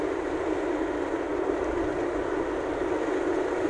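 Steady road and engine noise heard inside the cabin of a car driving at speed.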